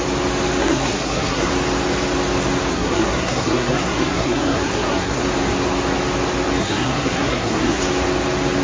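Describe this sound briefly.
Diesel bus engine idling with a steady hum.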